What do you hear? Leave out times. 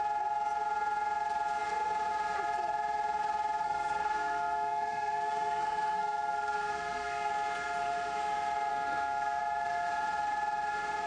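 Israeli civil-defence sirens sounding the steady Yom HaZikaron remembrance tone, the signal for the nationwide standing silence for fallen soldiers. The pitch is held flat without rising or falling, with a couple of close pitches blending together.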